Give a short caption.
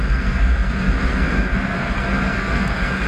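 Triumph Tiger 955i motorcycle's inline-triple engine running steadily at cruising speed, with wind rumbling heavily on the on-bike camera's microphone.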